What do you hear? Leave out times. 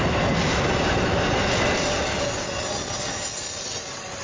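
Intermodal freight cars carrying containers and highway trailers rolling past on the rails: steady wheel and rail noise.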